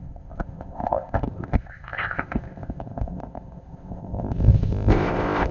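Underwater sound through a submerged action camera: a muffled low rumble with scattered sharp clicks, pops and gurgles. About four seconds in, the camera comes up out of the water and a louder rushing hiss of wind and lapping water takes over.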